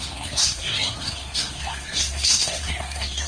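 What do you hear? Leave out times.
Water trickling and splashing steadily from a small garden rock fountain, with a few short, high bird chirps scattered through it.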